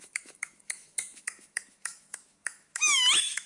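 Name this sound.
parrot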